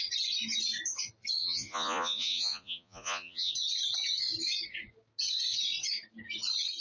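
Many caged lovebirds chattering and screeching in dense, high-pitched stretches with short breaks, along with a few short knocks.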